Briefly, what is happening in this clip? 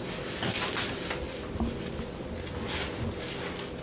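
Scattered light knocks, clicks and rustles of handling: a paper tissue wiped over a turtle's face and the turtle's shell shifting on a steel exam table.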